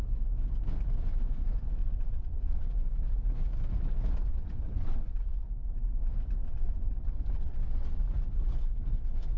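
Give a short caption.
Inside the cabin of a 2023 Ford Bronco driving over a rough dirt track: a steady low rumble from tyres and drivetrain, with frequent short knocks, creaks and rattles as the suspension and body work over the bumps.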